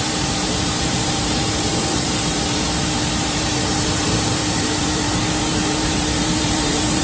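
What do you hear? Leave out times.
Graco FinishPro HVLP 9.5 turbine paint sprayer running steadily: the hiss of air and atomised paint from the spray gun over a steady turbine whine.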